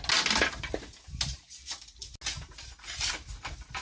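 Irregular sharp knocks and crackles, the loudest about a third of a second in and fainter ones spaced through the rest.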